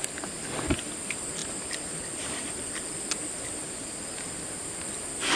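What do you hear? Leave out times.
Steady high-pitched insect drone.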